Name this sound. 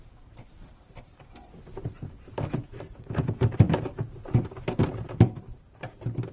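wiping cloth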